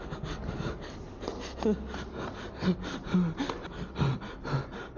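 Fast running footsteps and hand slaps on stone stairs and a tiled floor, a quick string of short knocks, with brief panting gasps in between.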